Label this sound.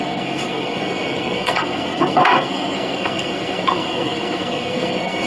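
workshop noise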